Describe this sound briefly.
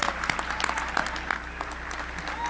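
Thin, scattered applause from a crowd, with single hand claps heard separately.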